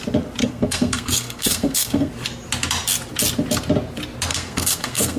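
A hand ratchet clicking rapidly in short runs as the main bolts of a Honda CB750 crankcase are turned down snug but not yet torqued.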